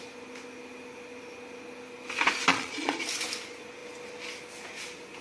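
A foil-covered cake dish being handled: a short clatter of knocks and rustling about halfway through, with a smaller knock just after, over a steady hum.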